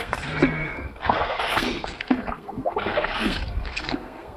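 Paddle strokes splashing in the river beside a small inflatable boat, one stroke every second or so.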